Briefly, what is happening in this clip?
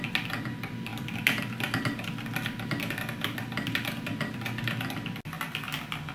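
Continuous fast typing on a Thermal 60% hotswap mechanical keyboard with an aluminium plate: a dense, unbroken stream of keystrokes.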